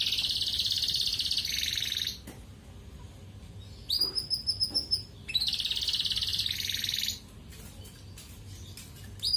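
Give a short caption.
Domestic canary singing: three long, fast trills.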